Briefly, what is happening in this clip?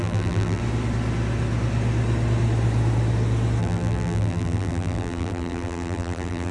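International Harvester 1460 Axial-Flow combine's diesel engine running steadily.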